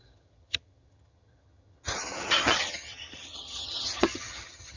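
Five-shot consumer firework cake going off: a single sharp pop under a second in, then about two seconds in a sudden loud hissing, crackling rush that lasts a couple of seconds, with a sharp bang near its end before it fades.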